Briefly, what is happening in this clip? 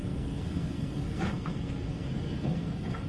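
2014 Takeuchi TB1140 excavator's diesel engine running steadily under hydraulic load as the house swings and the boom and bucket work. A few short, sharp clanks come through it.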